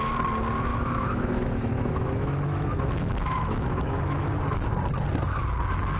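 The 2.5-litre straight-six of a BMW E36, heard from inside the cabin, running hard with its revs rising and falling as the car slides. A wavering tyre squeal runs alongside it.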